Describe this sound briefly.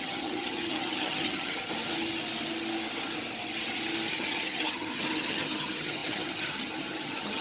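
Overhead-drive sheep-shearing handpiece running steadily while shearing a sheep's fleece: a continuous, even mechanical hum.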